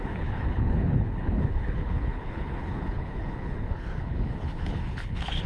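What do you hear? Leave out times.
Wind buffeting the microphone of a bike-mounted camera, with tyre and road rumble from a road bike descending fast.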